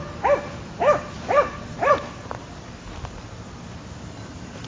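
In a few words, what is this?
dog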